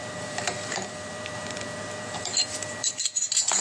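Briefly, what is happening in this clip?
Steel spanners clinking and tapping on an ER11 collet nut and the router spindle as a 4 mm end mill is tightened in.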